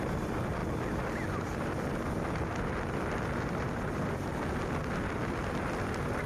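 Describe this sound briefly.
Steady rush of wind on the microphone mixed with a motorcycle's engine and road noise while riding at speed.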